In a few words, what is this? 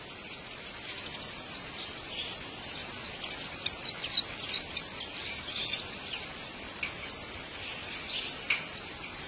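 cricket, bird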